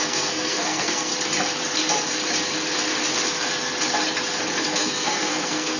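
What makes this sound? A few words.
water tap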